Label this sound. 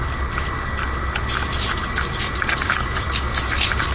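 small fire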